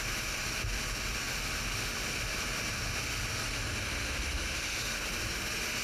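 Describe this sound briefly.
Steady rush of wind and water from a motorboat running at speed, with wind buffeting the microphone.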